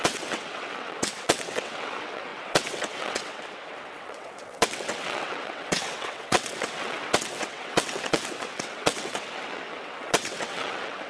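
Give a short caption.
Hallmark Fireworks "Darkside" multi-shot firework firing continuously: many sharp bangs of bursting shots, irregularly spaced, over a steady hiss and crackle of launching tails and glittering bursts.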